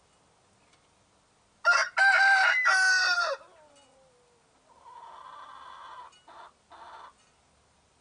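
A rooster crowing once, loudly: a short first note, then a long held note that drops away at the end. A fainter, shorter chicken call follows a couple of seconds later.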